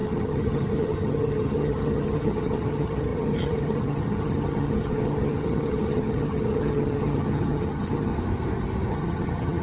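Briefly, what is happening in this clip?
Boeing 737 MAX 8's CFM LEAP-1B jet engines running at taxi power, heard from inside the cabin as a steady rumble with an engine hum.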